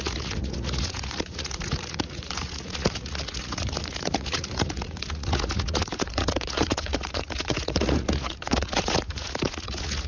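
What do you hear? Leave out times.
Wind and falling snow on the microphone in a snowstorm.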